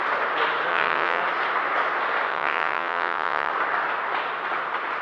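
Applause from a small group of people, tapering off near the end.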